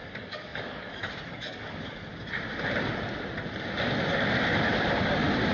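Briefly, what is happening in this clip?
A 451-foot reinforced concrete chimney collapsing after its explosive felling charges have fired.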